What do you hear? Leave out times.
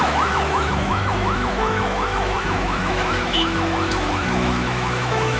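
Ambulance siren sounding a fast up-and-down wail.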